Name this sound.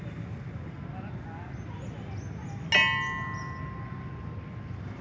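metallophone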